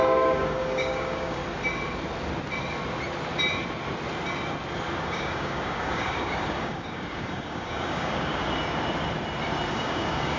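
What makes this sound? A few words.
train horn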